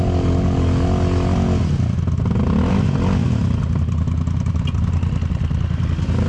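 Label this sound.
vehicle engine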